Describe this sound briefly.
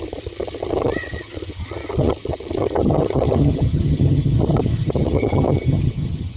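Indistinct voices of people talking, off-microphone.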